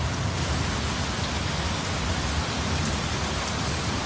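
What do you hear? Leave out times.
Heavy rain pouring down steadily on lawn, shrubs and pavement.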